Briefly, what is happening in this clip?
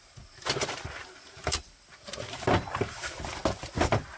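Folding camp cot being put together: its legs knocked and clicked into place on the frame, with sharp clicks and knocks, rattling and rustling of the cot fabric.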